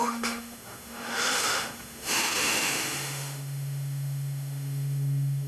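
A man's two heavy breaths as he pauses, too moved to go on speaking. A low steady tone sets in about halfway through and is held.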